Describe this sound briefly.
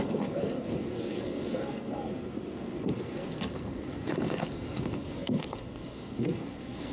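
Small boat on the water: a steady low rumble of water and hull noise.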